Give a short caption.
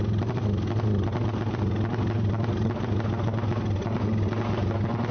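Bored-up Honda CB single-cylinder motorcycle engine (66 mm piston, 28 mm carburettor) running loudly with a stuttering, burbling exhaust note from its 'full brebet' carburettor setting.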